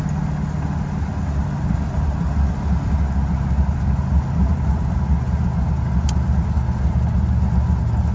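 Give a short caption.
A 1973 Chevrolet Corvette's V8 engine running with a deep, steady exhaust note.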